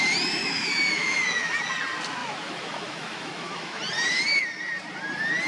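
Baby long-tailed macaque crying: long, high-pitched wailing calls that slide in pitch. There is one long falling call at the start, then two shorter rise-and-fall cries in the second half, over a steady background hiss.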